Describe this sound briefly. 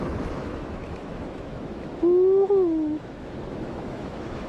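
Ocean surf washing on the jetty rocks, a steady wash of noise, with wind buffeting the microphone.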